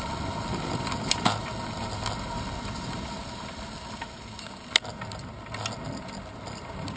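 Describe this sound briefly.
Wind and road rumble on a handlebar-mounted action camera on a moving bicycle.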